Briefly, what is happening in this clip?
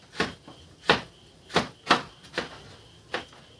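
Kitchen knives chopping carrots and green vegetables on plastic cutting boards.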